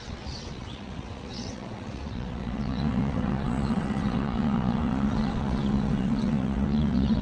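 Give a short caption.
Birds chirping over outdoor background noise.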